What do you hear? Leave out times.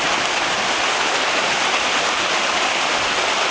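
Shallow river rapids rushing over rocks: a steady, even rush of white water.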